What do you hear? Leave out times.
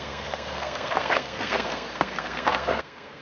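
Mercedes-Benz GLE SUV crawling over a rough dirt and gravel track: engine running with tyres crunching over stones and sharp knocks now and then.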